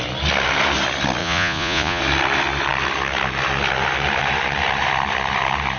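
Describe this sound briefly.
Gaui X7 radio-controlled helicopter flying at high head speed: a steady whoosh of rotor blades over a humming drive, swelling and easing as it manoeuvres.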